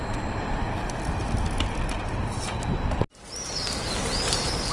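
Steady outdoor background noise with a few faint clicks, cutting off abruptly about three seconds in. A different outdoor ambience fades in, with birds chirping repeatedly in short high arched notes.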